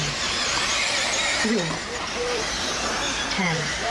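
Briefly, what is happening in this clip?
Eighth-scale electric RC buggies racing: a steady high-pitched whine and hiss of their electric motors and drivetrains, wavering in pitch as the cars throttle on and off.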